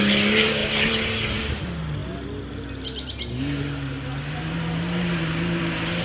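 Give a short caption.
Lifted Jeep Cherokee XJ race jeep's engine revving up and falling off again and again as it runs through a dirt slalom course. It goes in long swells of rising and dropping pitch.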